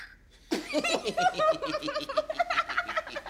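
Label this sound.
giggle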